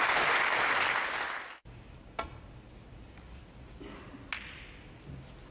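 Audience applauding, cut off abruptly about one and a half seconds in. Then, in quiet, two sharp clicks of snooker balls about two seconds apart; the second is louder and rings briefly.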